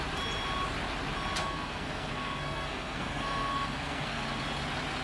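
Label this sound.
reversing beeper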